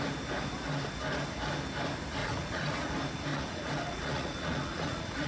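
Steam locomotive pulling the train, its exhaust chuffing in a steady rhythm over a hiss of steam and wheels rolling on the rails.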